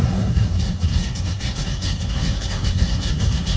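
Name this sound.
truck engine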